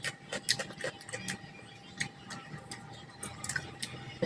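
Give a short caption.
Metal fork and spoon clicking and scraping against ceramic plates while eating: many small irregular ticks.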